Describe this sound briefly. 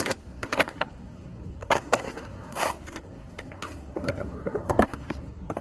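Skateboards on concrete: urethane wheels rolling with a steady low rumble, broken by a dozen or so sharp clacks of boards striking the ground.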